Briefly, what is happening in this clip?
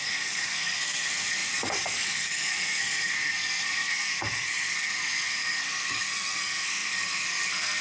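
Large electric vertical band saw (JAI J550E) running and cutting through log rounds.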